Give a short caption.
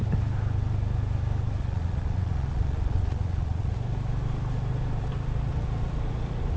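Motorcycle engine running at a steady cruising pace, a constant low hum with rushing noise over it.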